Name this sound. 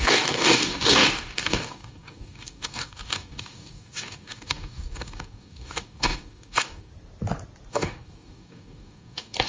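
plastic packaging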